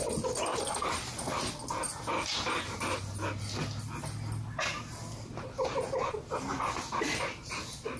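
Dogs sniffing and snuffling up close, short irregular breathy sniffs and snorts in quick succession.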